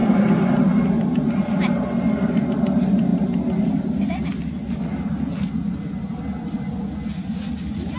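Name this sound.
vehicle engine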